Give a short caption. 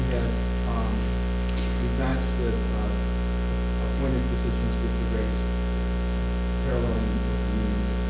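Steady electrical mains hum on the audio feed, with faint, indistinct speech from a man talking away from the microphone.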